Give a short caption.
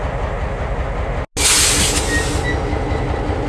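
CSX diesel locomotive 2039 passing close by at low speed, its engine running steadily over the sound of wheels on rail.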